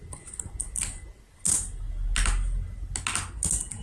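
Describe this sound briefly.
Computer keyboard typing: irregular, separate keystrokes.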